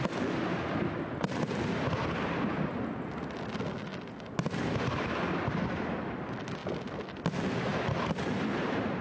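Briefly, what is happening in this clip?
Aerial fireworks display: a loud, unbroken barrage of shell bursts, many bangs overlapping in quick succession over a continuous rumble and hiss.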